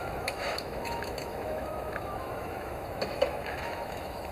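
A motorized bicycle being handled with its engine off: a few light clicks and one sharper metallic click about three and a half seconds in as its kickstand is set down.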